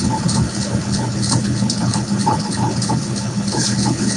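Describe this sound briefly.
Worn, cheaply made mid-2000s ceiling fan running.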